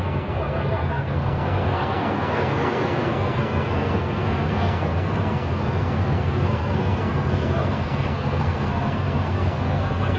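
Car engines idling steadily with a low, even rumble, under a dense background of crowd voices.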